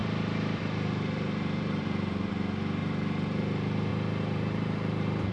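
Peugeot Django 125 scooter's single-cylinder four-stroke engine idling steadily, running fine on a freshly fitted fuel filter with fuel drawn through. It stops near the end.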